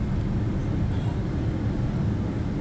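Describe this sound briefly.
Boeing 777-300 cabin noise while taxiing: a steady low rumble of the engines and airframe.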